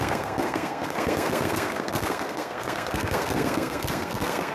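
Fireworks and firecrackers going off in a dense, unbroken run of rapid crackling pops.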